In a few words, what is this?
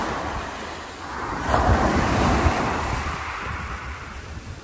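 ocean waves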